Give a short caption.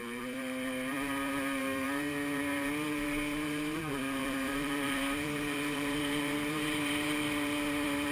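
Dirt bike engine running at a steady high pitch under load as the bike rides up sand dunes.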